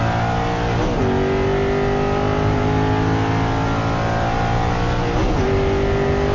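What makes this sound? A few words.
race car engine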